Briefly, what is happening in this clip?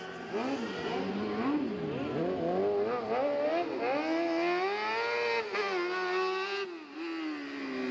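Car-cross buggy engines revving high and dropping back again and again as the buggies are driven hard through turns, with tyres skidding on wet tarmac.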